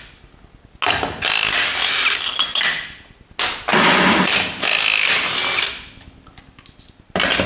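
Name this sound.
power tool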